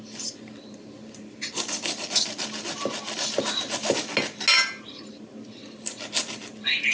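A knife sawing through a whole pineapple's tough, spiky rind: a rapid, crunchy rasping in quick strokes, with one sharp clack about two-thirds of the way in, and shorter bursts of cutting near the end.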